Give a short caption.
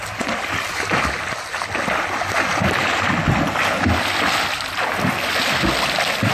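Water splashing from a swimmer's front-crawl arm strokes and kicking.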